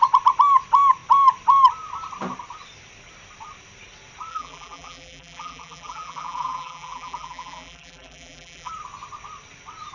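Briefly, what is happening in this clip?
Zebra dove (perkutut) cooing.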